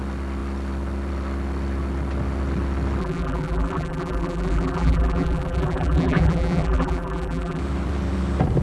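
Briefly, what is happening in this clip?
Classic Mercedes-Benz Ponton sedan's engine running steadily as it drives.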